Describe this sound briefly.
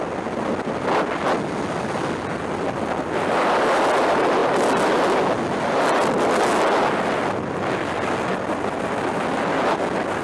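Loud freefall wind rushing over a skydiver's camera microphone: a steady, even rush that dips briefly a few times.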